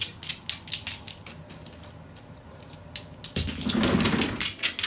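Umbrella cockatoo's claws tapping and clicking on a hard floor as it runs, with a louder scuffling rush of noise about three and a half seconds in.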